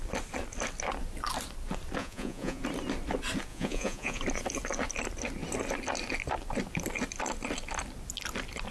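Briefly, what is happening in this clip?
Close-miked biting and chewing of crunchy breaded fried food eaten from a skewer: a steady run of crisp crunches and crackles, without pause.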